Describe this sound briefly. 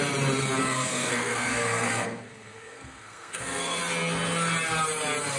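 Corded angle grinder cutting through car-body sheet metal, a steady loud whine and grinding.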